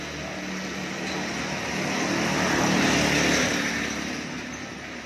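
A passing motor vehicle: a steady engine and road noise that swells to its loudest about two and a half seconds in, then fades away.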